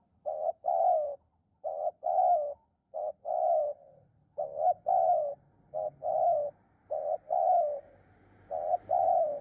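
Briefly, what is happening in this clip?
Spotted dove cooing over and over, in short phrases of two or three notes that follow one another almost without a break.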